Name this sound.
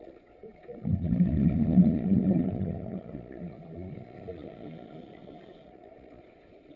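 scuba bubbles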